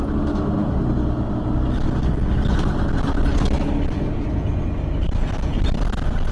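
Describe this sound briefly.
Mercedes-Benz Citaro city bus engine running while the bus stands at a stop.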